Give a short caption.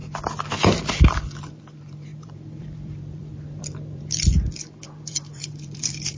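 Small plastic containers being handled and tipped, with beads and sprinkles rattling out onto slime: a string of short crackling, rattling bursts and clicks.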